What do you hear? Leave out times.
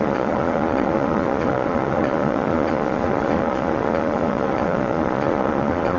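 Kyoto City Bus in motion, heard from inside: its engine and drivetrain run with a steady hum under road noise.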